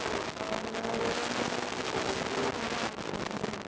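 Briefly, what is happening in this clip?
In-car sound of a Lada WTCC touring car's turbocharged four-cylinder racing engine under hard throttle, climbing in pitch through each gear and dropping back at the upshifts.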